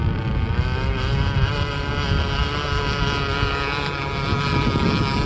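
26cc Zenoah two-stroke gasoline engine of a 1/8-scale RC hydroplane running at speed, a steady high-pitched drone whose pitch climbs a little about half a second in and then holds. Wind buffets the microphone.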